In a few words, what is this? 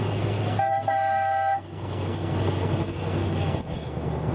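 vehicle horn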